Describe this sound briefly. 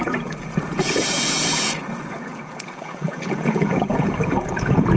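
Scuba diver breathing through a regulator underwater.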